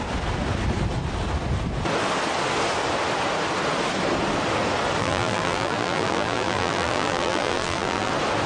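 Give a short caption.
Wind blowing across the microphone over the wash of sea waves, aboard a sailing catamaran.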